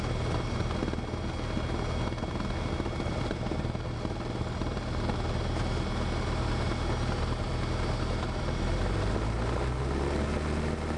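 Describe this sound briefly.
Cessna 172's piston engine and propeller heard from inside the cockpit, running steadily at a lower pitch.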